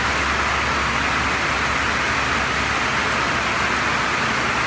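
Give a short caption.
Heavy spring rain pouring down steadily, a dense even hiss of rain on the carport roof and the ground around it.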